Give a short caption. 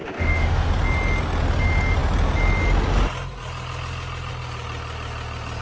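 Heavy truck engine running with a regular chugging beat.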